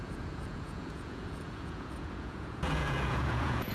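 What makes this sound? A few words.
train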